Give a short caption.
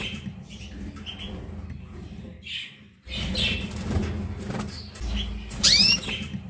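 Caged canaries and European goldfinches chirping.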